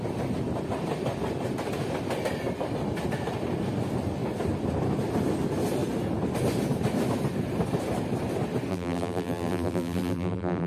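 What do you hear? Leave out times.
Dibrugarh Rajdhani Express coaches rushing past at close range on the adjacent track, heard from the open door of a moving train: a loud, continuous rush of air with the clickety-clack of wheels over rail joints.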